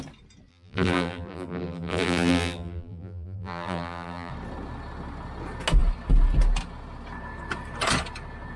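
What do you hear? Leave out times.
Knocks and clatter of an aluminium laser level tripod and its hard plastic case being loaded onto a pickup truck's seat through the open door, with sharp thumps late on. A steady low hum.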